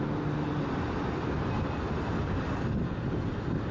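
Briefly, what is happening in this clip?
Steady loud rumble of a jet airliner on its landing rollout, mixed with road traffic.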